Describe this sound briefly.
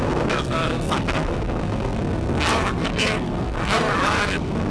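Loud, near-constant wind buffeting on a helmet-mounted microphone at road speed. Beneath it runs the Yamaha WR450F dirt bike's single-cylinder four-stroke engine.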